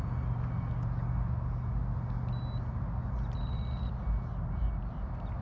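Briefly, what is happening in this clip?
A steady low engine hum and rumble, as of a motor vehicle running nearby.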